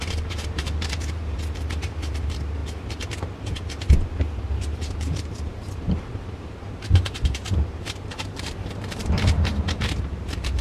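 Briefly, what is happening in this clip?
Onion being diced in the hand with a small knife: quick runs of crisp cutting clicks as the blade cuts through the onion's layers.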